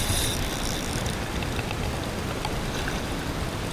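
Seawater washing and lapping against the rocks of a breakwall, with wind on the microphone and a couple of faint clicks in the middle.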